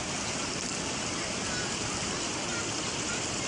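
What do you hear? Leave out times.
Steady rushing of a shallow river flowing over stones, with faint distant voices.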